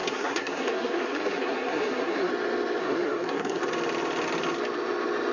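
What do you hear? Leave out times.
1930s turret lathe running under power, its straight-cut headstock gears turning in the open gearbox: a steady mechanical hum of several held tones.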